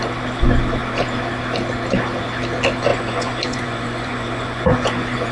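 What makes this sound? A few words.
clicks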